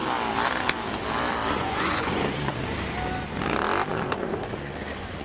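A column of motorcycles riding slowly past, many engines running at once, with engine notes rising and falling as riders blip their throttles.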